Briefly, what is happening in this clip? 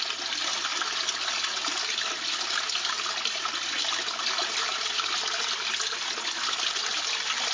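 Water running steadily across the deck of a DIY miller table, a gold-concentrate cleaning table set almost flat.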